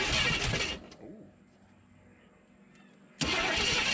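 AMC 290 V8 being cranked over on fuel primed into the carburettor, in two goes: about a second of cranking, a pause, then cranking again from about three and a half seconds in.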